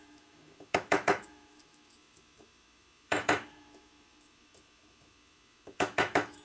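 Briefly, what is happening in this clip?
Hammer striking a steel dapping punch seated in a steel dapping block, cupping the flattened ends of a copper wire. The blows come in about seven short runs of three to five quick taps, each tap clinking metal on metal with a brief ring.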